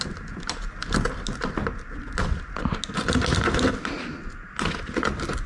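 Irregular small clicks and rustling of needle-nose pliers and gloved hands working wires and push-on connectors on a window air conditioner's control board, busiest about three and a half seconds in.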